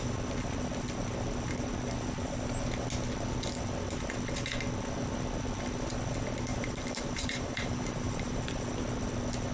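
Light, irregular metallic clicks and scrapes of a single wafer pick working the wafers of a garage door T-handle wafer lock, picking it back to the locked position, with a small cluster of clicks about three quarters of the way through.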